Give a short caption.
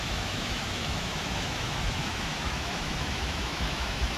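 Steady rushing of falling water from a man-made waterfall.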